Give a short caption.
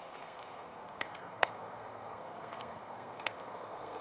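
Bacon and eggs frying in a pan on a portable gas stove: a steady sizzle with scattered sharp clicks and pops.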